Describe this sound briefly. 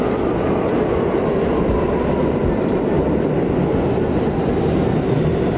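New York City subway train running, a loud steady rumble with faint high wheel squeal and light regular ticks over it.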